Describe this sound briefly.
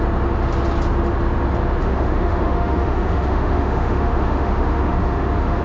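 The Leyland 680 11.1-litre diesel engine of a 1976 Leyland Leopard city bus running steadily, its note shifting in pitch several times, with a few faint clicks.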